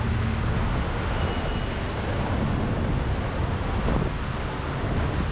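Wind buffeting the microphone of a camera on a moving bicycle: a steady, loud, low-pitched noise.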